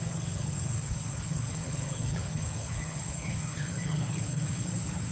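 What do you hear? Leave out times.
Outdoor ambience: a steady low rumble under a continuous high insect drone, with a few short bird chirps scattered through.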